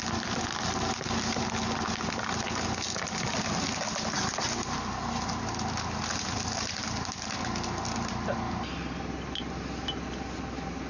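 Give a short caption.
Tree coming down under a tractor's pull.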